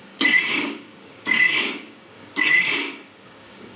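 Mixer grinder pulsed three times, each short burst a high motor whine that starts suddenly and winds down, crumbling moistened wheat flour for puttu in its steel jar.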